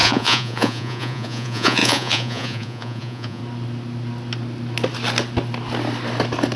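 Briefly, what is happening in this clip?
Plastic VHS clamshell case being handled and opened and the cassette taken out: crackling plastic rustles and clicks in three bouts.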